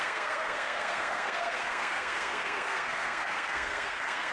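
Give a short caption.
Audience applauding.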